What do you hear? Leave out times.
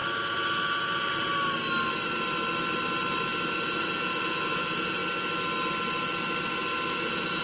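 DIY CNC lathe spindle spinning up to 1200 RPM.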